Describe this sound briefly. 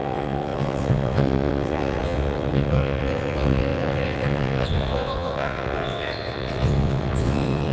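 Live futsal play on a wooden court in a large, echoing sports hall: players calling out, the ball thudding off feet and the floor, and short high squeaks from shoes.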